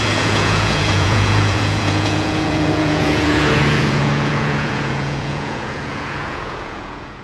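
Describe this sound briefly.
A JNR-style KiHa 20 series diesel railcar train passes with its DMH17 diesel engine running, and its wheels click over the rail joints.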